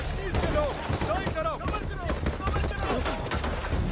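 Battle-scene film soundtrack: the deep rumble of an explosion dies away in the first half second, then scattered gunfire cracks mix with short shouted voices.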